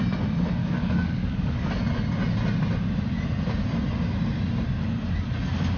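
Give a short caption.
Freight cars of a passing CSX freight train rolling by: a steady low rumble of steel wheels on rail, with faint clicks of wheels over rail joints.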